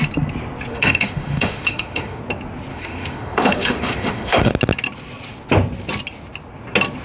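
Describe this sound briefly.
Hand tools clinking and knocking against metal fittings while radiator hoses are tightened in an engine bay: scattered sharp metallic clicks.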